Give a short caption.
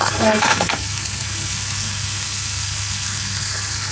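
Chopped onions and tomatoes sizzling steadily as they fry in a pan with butter and oil.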